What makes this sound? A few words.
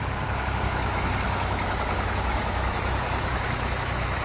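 tractor engine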